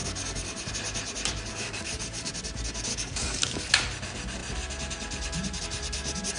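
Coloured pencil rubbing and scratching on paper in quick short strokes, with a few faint ticks around the middle.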